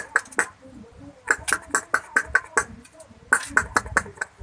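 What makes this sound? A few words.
squirrel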